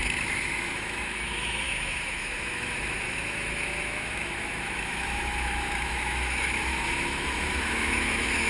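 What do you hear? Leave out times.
A go-kart engine running at speed, heard from the driver's seat, its pitch rising and falling with the throttle through the corners.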